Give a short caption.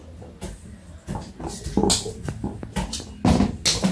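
Husky-type dog playing rough on a couch, mouthing and tugging at a person's hand, with short vocal sounds from the dog and scattered rustles and clicks of the blanket and mouth throughout.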